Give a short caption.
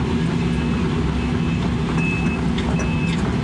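Case CX80 excavator's diesel engine running steadily, heard from inside the cab while the machine tracks along a trench pushing dirt with its blade.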